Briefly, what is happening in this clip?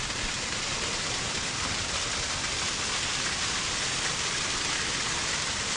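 Rushing water of a small rain-fed waterfall cascading down roadside rocks, a steady even noise.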